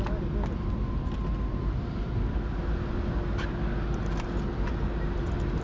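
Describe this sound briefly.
Boat motor running at a steady speed: an even low hum with one steady tone through it, and a few light clicks.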